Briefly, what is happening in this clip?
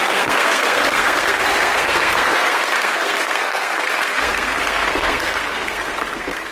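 Crowd applauding.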